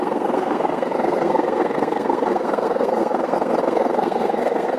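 Large-scale G gauge model steam locomotive and train running along the track close by, giving a steady, even running noise of motor and wheels.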